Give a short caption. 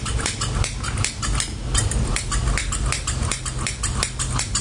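Scissors snipping through wet hair in runs of sharp, quick snips.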